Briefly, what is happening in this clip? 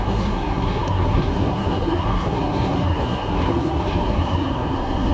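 Stir-frying in a wok over a gas burner.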